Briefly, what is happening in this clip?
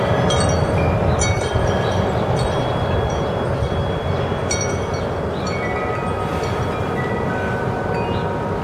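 Wind chimes ringing in a breeze: clear tones at several pitches are struck now and then and ring on.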